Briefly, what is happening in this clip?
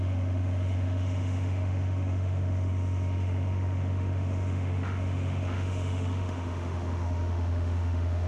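The engine of a small wooden river boat running steadily with a low drone.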